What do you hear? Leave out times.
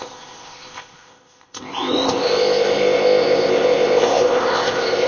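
A motor whine falls away and fades out.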